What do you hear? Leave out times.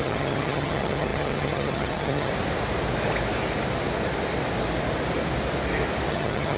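Steady rushing background noise.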